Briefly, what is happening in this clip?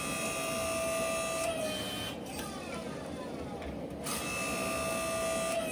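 Homemade forging press built from a 5-ton mini log splitter.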